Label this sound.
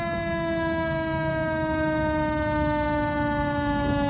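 siren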